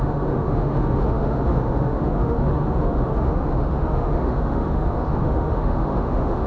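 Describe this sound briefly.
Steady, muffled drive noise inside a moving vehicle's cabin: the engine and tyres running on the road.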